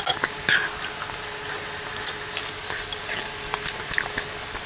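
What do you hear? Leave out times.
Mussel shells clicking together and a metal spoon clinking against a ceramic bowl as mussels are picked out and eaten, in scattered sharp clicks over a faint steady hum.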